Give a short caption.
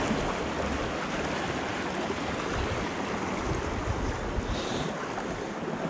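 Shallow, stony stream rushing and splashing around bare feet wading through it: a steady rush of water.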